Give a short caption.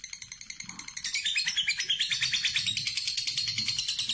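Fischer's lovebird singing its long 'ngekek' trill.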